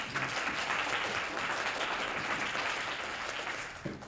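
Audience applauding, easing off near the end.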